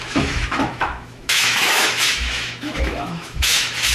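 Aluminium foil crinkling as it is handled and smoothed over a baking sheet: two loud rustling bursts, about one and a half seconds in and again near the end, with a few soft knocks between.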